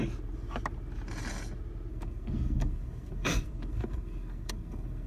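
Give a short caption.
Low steady rumble of a car's running engine heard inside the cabin, with a scattering of short clicks and knocks.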